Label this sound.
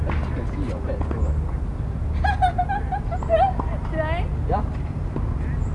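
tennis ball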